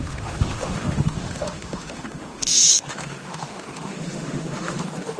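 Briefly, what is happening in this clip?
Steady rush of creek water around the angler, cut by a few short, sharp swishes of fly line being cast.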